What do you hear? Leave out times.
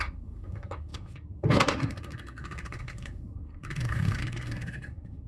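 A plastic Thomas & Friends toy train being handled and moved on a tabletop.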